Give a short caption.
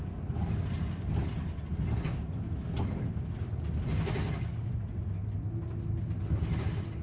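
A Kobe City Bus heard from inside the cabin while driving: its engine runs steadily with road noise. Several brief, sharper noises stand out over the rumble.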